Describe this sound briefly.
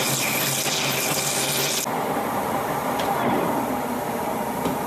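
Metal lathe parting off a steel shaft with cutting coolant streaming onto the spinning workpiece.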